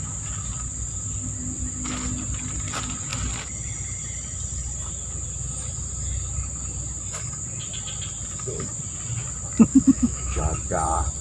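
Insects chirring in one steady, high-pitched band over faint low background noise. Near the end a man's voice briefly cuts in with a few short sounds.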